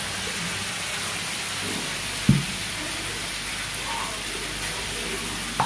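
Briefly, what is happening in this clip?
A steady sizzling hiss, with lemon juice dribbling from a plastic citrus juicer into a clay mortar of chopped salad. Two sharp knocks come through it.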